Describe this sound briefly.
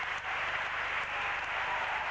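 Large concert crowd applauding and cheering, a dense steady roar.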